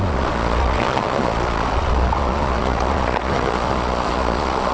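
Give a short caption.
Steady rushing, water-like noise with wind buffeting the microphone in uneven low rumbles.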